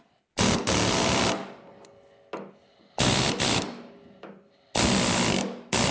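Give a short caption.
Steck Skin Zipper, a pneumatic hemming tool, hammering rapidly in five trigger bursts as it folds a new sheet-steel door skin's edge flange over the door frame to a 45-degree bend.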